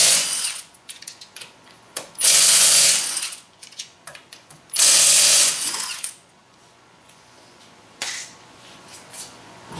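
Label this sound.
impact wrench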